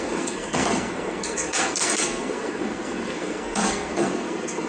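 A bottle being flipped and landing with sharp knocks on a hard surface: a loud knock about three-quarters of a second in, a few lighter clatters around two seconds, and another loud knock near four seconds with a smaller one just after.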